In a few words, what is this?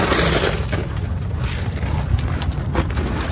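gravel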